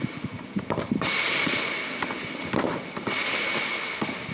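A football being kicked against a wall in a street game: a few sharp knocks from the ball, with running footsteps on the road. A loud crackling hiss starts suddenly twice and fades over a second or two.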